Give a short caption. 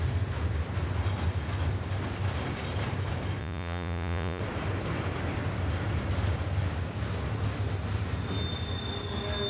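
A freight train's cars rolling past close by: a steady rumble of steel wheels on the rails with irregular clicking over the rail joints.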